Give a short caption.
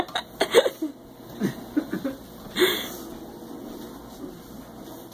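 People chuckling and murmuring softly.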